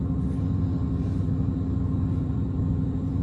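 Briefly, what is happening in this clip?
A steady low mechanical hum runs throughout.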